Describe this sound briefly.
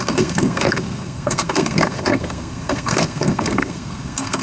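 9mm cartridges being loaded one by one into a Glock 26 pistol magazine: a run of sharp, irregular metallic clicks and clinks as each round is taken from a plastic ammo tray and pressed down past the magazine lips.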